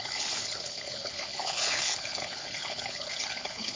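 Water trickling and dripping while a hand rustles through a wet mesh frog trap, with a short louder rustle about two seconds in.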